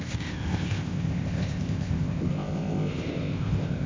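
A small engine running steadily, its pitch shifting slightly a couple of times.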